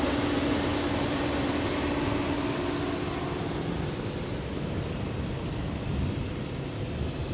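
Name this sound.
car engine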